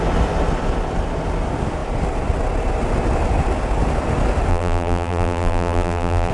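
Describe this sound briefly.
Yamaha Tracer 9 GT's three-cylinder engine running at a steady cruise, with wind rushing over the microphone. The engine note holds even throughout.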